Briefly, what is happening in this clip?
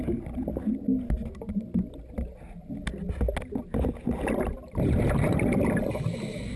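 A scuba diver breathing through a regulator underwater.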